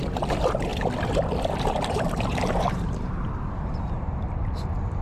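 Shallow river water splashing and trickling, with many small splashes that stop about two and a half seconds in, over a steady low rumble.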